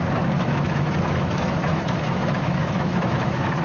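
Steady rain falling on a car, an even hiss with a low steady hum beneath it.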